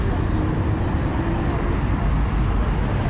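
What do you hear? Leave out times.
City street traffic: a steady rumble of passing cars and buses, with faint voices of passers-by.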